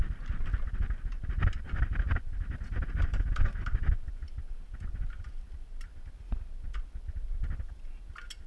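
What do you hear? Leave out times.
Close handling noise of gloved hands and tools working in an engine bay.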